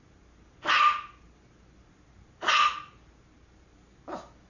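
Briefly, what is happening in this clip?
Small white dog barking persistently.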